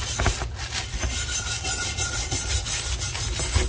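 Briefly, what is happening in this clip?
Hand file rasping on the steel of a vintage hatchet-hammer multitool clamped in a vise.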